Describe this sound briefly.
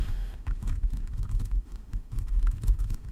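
Typing on a computer keyboard: a quick, irregular run of keystrokes as a sentence is typed.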